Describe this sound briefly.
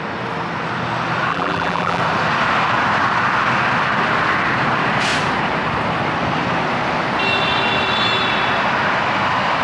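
Steady highway traffic: semi trucks and cars passing, with diesel engines humming under the rush of tyres.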